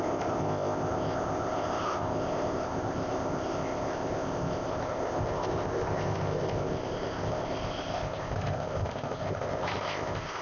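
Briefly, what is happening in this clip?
Steady road and engine noise inside a car driving on a slushy highway.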